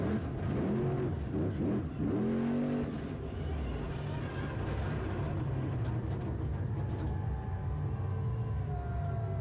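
Monster truck's supercharged V8 heard from inside the cab, revved in several quick rises and falls, then running at a steady, lower speed for the rest of the time.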